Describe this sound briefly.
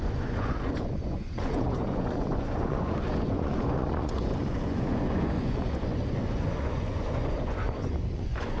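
Wind buffeting the microphone on a moving mountain bike, over the steady noise of its tyres rolling on a dry dirt trail, with scattered short knocks from the bike over rough ground.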